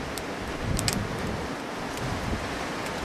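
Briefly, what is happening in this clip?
Steady rush of sea surf and wind.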